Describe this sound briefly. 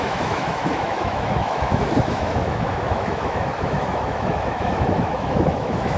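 Class 66 diesel freight locomotive passing at speed.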